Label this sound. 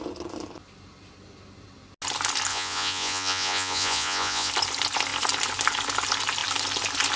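frying eggs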